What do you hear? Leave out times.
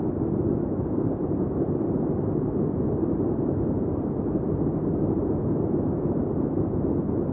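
Steady droning rumble of bomber piston engines in flight.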